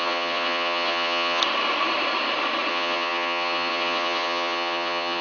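Distant drone of a Lockheed P-3C Orion's four Allison T56 turboprop engines as the aircraft climbs away after takeoff: a steady, hiss-like noise with a faint high whine.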